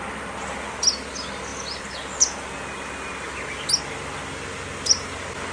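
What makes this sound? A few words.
bird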